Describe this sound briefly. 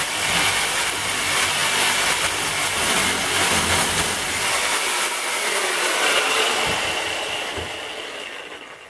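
Ozito reciprocating saw cutting through a cast aluminium alloy car wheel with a lubricated 10 TPI blade at full speed.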